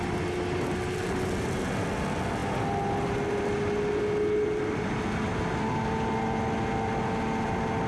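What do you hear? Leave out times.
KTM Duke 250 single-cylinder four-stroke engine running under way, over the rushing noise of wind and road.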